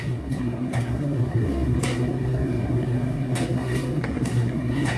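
Stainless steel tongs clicking and tapping against a plate and grill a handful of times at irregular intervals, over a steady low hum.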